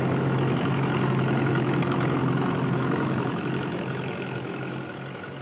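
Farm tractor engine running steadily while pulling a seed drill, fading gradually toward the end.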